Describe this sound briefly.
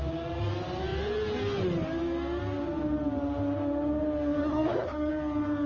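Stunt motorcycle's engine held at steady high revs as the rider holds a wheelie down the road, its pitch wavering slightly up and down.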